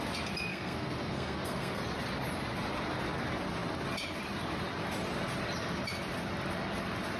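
Steel drying-line machinery running steadily, with material tumbling down a sheet-steel chute into a rotating drum and a few sharp clinks as pieces strike the metal.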